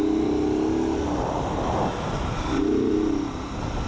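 A small motorcycle's engine running steadily while riding, heard from on the bike with a low rumble of wind and road noise. The engine note fades out about a second in and comes back briefly about three seconds in.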